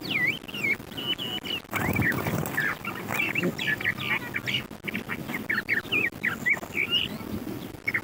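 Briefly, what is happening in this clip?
Crested lark singing: a long run of quick, slurred, twittering notes, on and off throughout.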